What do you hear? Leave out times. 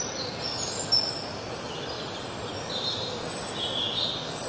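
Small songbirds singing.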